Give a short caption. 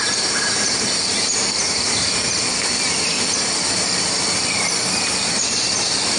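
A dense insect chorus: several steady, rapidly pulsing high-pitched trills sounding together, with a few short chirps.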